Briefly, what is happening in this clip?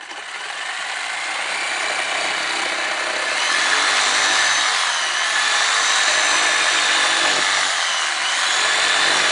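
DeWalt corded jigsaw with a spider blade cutting along the edge of a 2x6 tabletop at an angle. The saw runs steadily, its pitch dipping and recovering several times as the blade bites harder into the wood.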